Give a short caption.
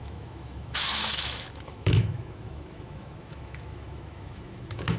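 Small clicks and knocks from handling a plastic toy remote controller shell and its circuit board.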